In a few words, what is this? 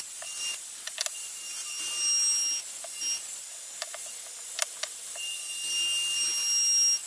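trim router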